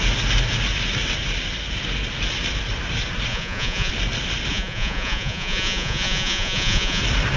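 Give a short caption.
Wind rushing over the microphone of a camera on a moving motorcycle.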